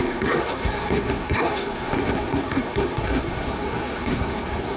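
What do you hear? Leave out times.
Marker pen scratching and squeaking on paper in short strokes as arrows and words are written, with a few louder clicks.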